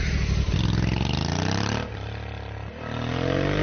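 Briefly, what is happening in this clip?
Honda Africa Twin CRF1100's parallel-twin engine on its stock exhaust, accelerating hard.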